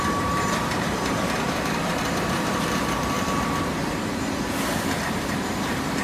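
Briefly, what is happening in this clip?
Hydraulic horizontal baler running: a steady machine drone with a few held tones that come and go above it.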